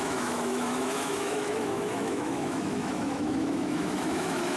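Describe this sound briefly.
A field of dirt-track pro trucks racing, their engines at high revs. The engine note keeps rising and falling as the trucks lift and accelerate through the turns.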